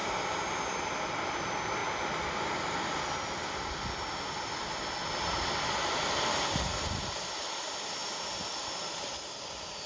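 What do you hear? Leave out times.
Skymaster F-4 Phantom RC model jet's turbine engines running at low power while it taxis, a steady jet rush with a high whine that rises and falls in pitch as the throttle changes.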